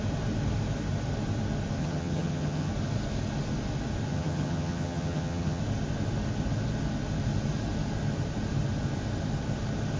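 Steady low hum and rumble with a faint thin whine above it, unchanging throughout: mechanical background noise in the room.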